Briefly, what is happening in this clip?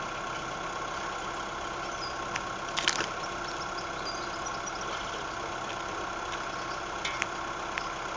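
A steady hum with several constant tones runs throughout, broken by irregular sharp clicks and taps, typical of a blackbird's bill pecking mixed grain on a wooden bird table right beside the microphone.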